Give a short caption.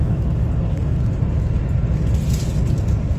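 Steady low rumble and hiss inside the passenger cabin of the Chinese-built Whoosh high-speed train cruising at about 350 km/h.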